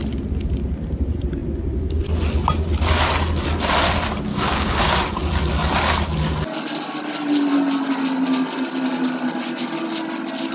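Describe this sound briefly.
Shredded rice paper salad being tossed and squeezed by gloved hands in a stainless steel bowl.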